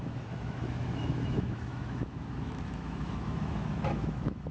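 2005 Ford F-250 pickup's gasoline engine idling steadily, with wind buffeting the microphone.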